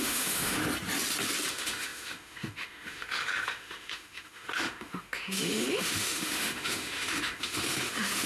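Paper and packaging rustling and crinkling as items are handled and lifted out of a cardboard subscription box, with a few sharp knocks, the loudest about four and a half seconds in. A short rising voice-like sound comes about a second after that.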